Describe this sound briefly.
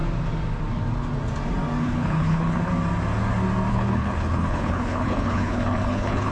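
Ford Focus Mk2 race car engine running hard on track, its pitch climbing and dropping again and again with gear changes and lifts.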